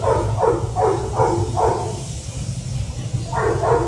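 A dog barking in quick runs, about three barks a second: a run of about five, a pause of a second or so, then more near the end, over a steady low hum.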